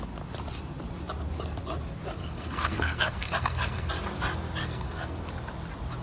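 A three-and-a-half-month-old pit bull puppy panting as it tugs at a rubber bicycle tire, with a cluster of scuffs and clicks from about two and a half to four seconds in.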